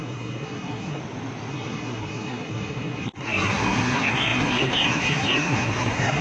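A steady low hum, then, after a sudden cut about three and a half seconds in, a small motorcycle running past on a wet road, with a run of short bird chirps over it.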